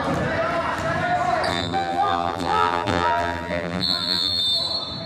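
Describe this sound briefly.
A basketball being dribbled on a gym's hardwood floor, with a few short high sneaker squeaks, under the voices of players, coaches and spectators in a large gymnasium.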